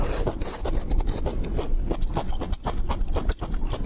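Close-miked eating of stir-fried bamboo shoots: a hissing slurp as the strips are drawn into the mouth near the start, then fast, wet chewing with many quick clicks and smacks.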